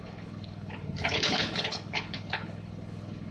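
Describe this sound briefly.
Backhoe engine running steadily.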